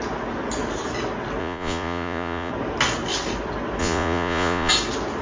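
Metal spoons and forks scraping and clinking against a steel thali and plates, a few short clinks, the sharpest about four and a half seconds in, over a steady background hiss.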